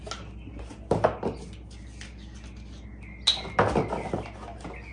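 Handling knocks and scrapes as a trowel puts powdered joint compound into a plastic mixing pan: a couple of knocks about a second in, then a cluster of clicks and knocks around three and a half seconds in as a plastic water bottle is picked up.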